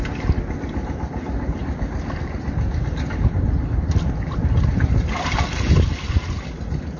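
Wind rumbling on the microphone while hands knead rice-bran powder into water, with a brief splashy swish about five and a half seconds in.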